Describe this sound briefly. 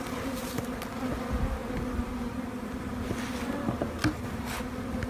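Honey bees of a wild colony in a cut-open hollow tree trunk buzzing in a steady hum.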